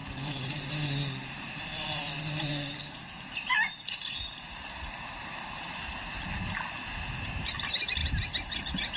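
Bush ambience: a steady high insect drone, with a short bird call about halfway through. Fast chirping and low rumbles follow in the last few seconds.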